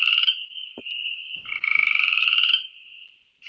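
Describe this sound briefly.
Upland chorus frogs calling.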